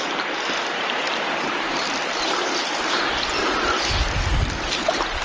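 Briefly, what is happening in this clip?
Shallow river water running and rippling over a rocky bed, a steady rushing hiss.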